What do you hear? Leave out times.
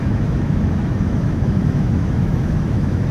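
A ferry's machinery running: a loud, steady, low drone with no change in pitch.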